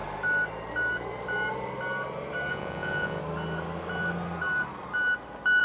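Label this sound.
reversing alarm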